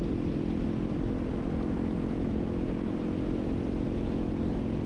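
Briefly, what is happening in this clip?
Yamaha WR250R's 250 cc single-cylinder four-stroke engine running at a steady speed while the motorcycle is ridden, its pitch holding level throughout.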